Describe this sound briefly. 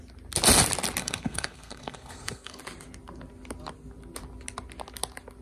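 Clear plastic bag crinkling as a cat shifts inside it.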